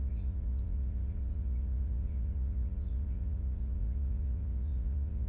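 Steady low hum, with faint short high-pitched chirps now and then.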